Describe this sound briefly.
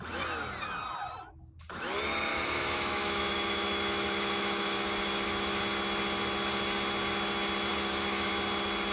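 A pressure washer sprays at concrete.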